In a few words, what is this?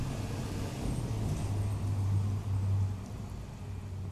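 car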